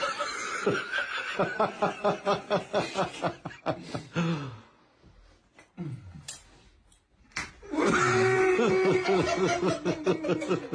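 Men laughing hard in rapid ha-ha-ha pulses, about four or five a second, for several seconds; after a short lull a second bout of loud laughter starts up.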